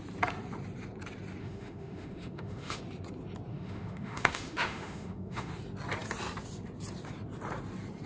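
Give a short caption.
Paper pages of a hardcover school diary turned and flipped by hand: short, scattered rustles and soft slaps of pages, over a steady low room hum.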